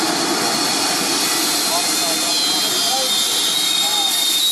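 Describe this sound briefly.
Sewer-lining equipment running: a small engine and a steady hiss of air, with indistinct voices.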